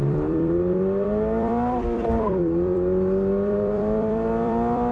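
2022 Toyota GR86's naturally aspirated 2.4-liter boxer four-cylinder accelerating through the gears: the engine note rises, drops quickly with an upshift about two seconds in, then rises again in the next gear.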